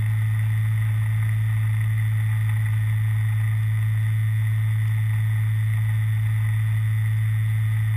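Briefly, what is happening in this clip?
The two-stroke Rotax engine of an Aventura amphibious ultralight running loud and steady, heard close from a camera mounted on the aircraft, as it taxis and accelerates across water.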